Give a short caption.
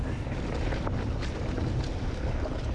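Wind rushing over the microphone of a camera riding on a mountain bike descending a rough dirt trail. Under it are the rumble and rattle of the bike and its tyres on the dirt.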